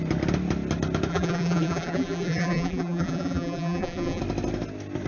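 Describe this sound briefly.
Small vintage motorcycle engine running and revved as the bike pulls away and rides off, rising in pitch a few times and fading as it goes into the distance.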